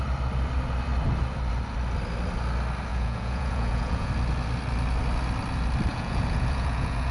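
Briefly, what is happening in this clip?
John Deere tractor's diesel engine running steadily close by as the tractor works with a mounted reversible plough.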